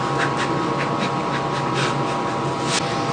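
A steady hum with faint, light scratchy sounds scattered over it.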